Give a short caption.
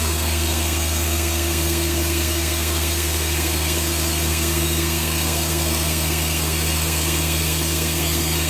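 Band sawmill running steadily.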